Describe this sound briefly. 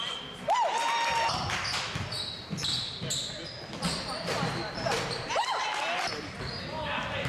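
Gym sound of a youth basketball game: a basketball bouncing on the hardwood, with players and spectators shouting indistinctly, all echoing in the hall.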